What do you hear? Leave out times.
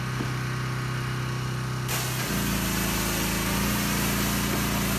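Small gas engine of a pressure washer running at a steady hum.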